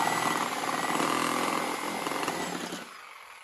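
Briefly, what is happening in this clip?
Reciprocating saw cutting through 3-inch PVC pipe.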